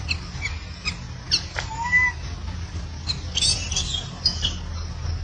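Baby macaque giving short high squeaks and chirps, with one brief rising-and-falling whimper about two seconds in and a cluster of squeaks about three and a half seconds in: hungry distress calls of an infant wanting to nurse. A steady low hum runs underneath.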